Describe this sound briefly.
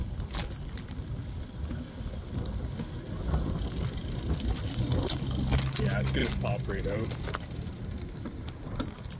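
Phone in a loose bicycle handlebar mount rattling and knocking over bumps while riding, over a constant low rumble. Sharp knocks come now and then.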